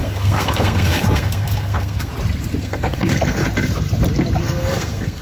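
Wind on the microphone aboard a small boat at sea, over a steady low rumble, with scattered knocks; the loudest knock is about two and a half seconds in.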